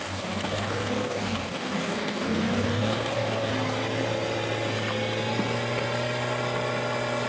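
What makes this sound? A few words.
tracked vehicle engine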